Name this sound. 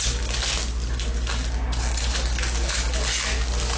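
plastic wrap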